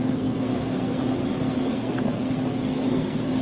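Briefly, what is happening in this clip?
N scale model train running past on its track: a steady hum with one constant tone, unchanging as the stack and piggyback cars roll by.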